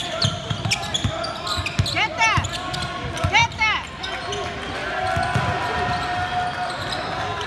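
Basketball game on a hardwood gym floor: sneakers squeaking in short chirps that rise and fall in pitch, in three clusters near the start, about two seconds in and about three seconds in, over a basketball bouncing, with voices echoing in a large hall.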